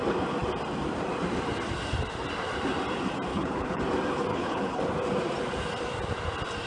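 Seibu 10000 series 'New Red Arrow' limited express electric train passing close by at speed. Its wheels and running gear rumble steadily over the rails, with a steady ringing tone mixed in.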